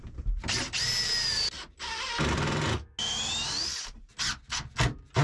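Cordless drill/driver driving bronze Phillips wood screws into a wooden cleat. It makes two runs of about a second each, the motor whine rising in pitch on the second, then several short trigger taps to seat the screw gently.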